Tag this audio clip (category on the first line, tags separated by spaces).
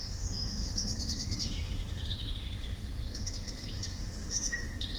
Soundscapes > Nature
meadow phenological-recording raspberry-pi soundscape